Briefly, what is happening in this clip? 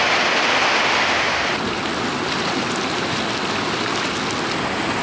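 Steady rushing of river water.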